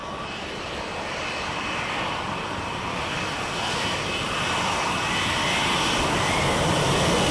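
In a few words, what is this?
jet engine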